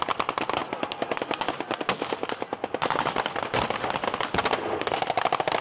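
Blank-firing gunfire from a WWII battle reenactment: rapid machine-gun bursts mixed with scattered single rifle shots, many shots a second. A long even burst comes near the end.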